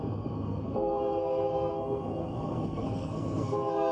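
Union Pacific diesel locomotive's air horn sounding a chord of several notes as the train approaches a grade crossing: one blast of about two seconds starting about a second in, and another starting near the end, over the rumble of the oncoming train.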